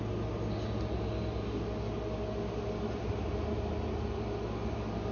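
Steady low mechanical hum with a faint high steady tone over it, the room's machinery running without change.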